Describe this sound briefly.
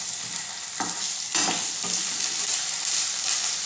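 Chopped red onion and garlic sizzling in oil in a non-stick frying pan, stirred with a wooden spatula that knocks and scrapes against the pan.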